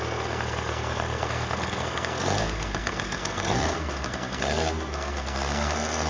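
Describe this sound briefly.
Old 100cc two-stroke scooter engine running on its first start after its carburetor was cleaned. It idles steadily.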